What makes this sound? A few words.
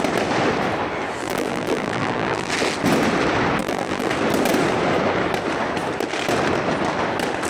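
fireworks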